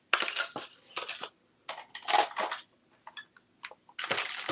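Rustling and clinking as jewelry pieces are handled and set down, in three bursts of about a second each.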